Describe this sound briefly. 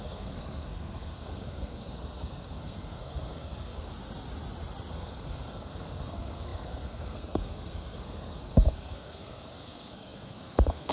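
Steady outdoor background with an even, high-pitched chirring of insects, broken by a few brief knocks and clicks.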